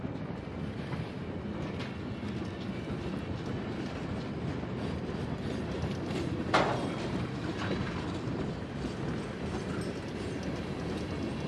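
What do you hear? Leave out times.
Freight cars of a BNSF manifest train rolling past, their wheels making a steady rumble and clicking on the rails.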